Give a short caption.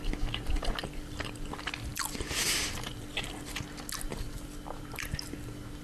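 Close-miked chewing of a plov casserole with melted cheese, with wet mouth clicks.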